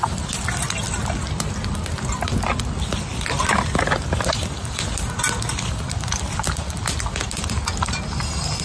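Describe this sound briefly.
Small wood fire crackling in a portable fire grill, with irregular sharp pops over a low steady rumble.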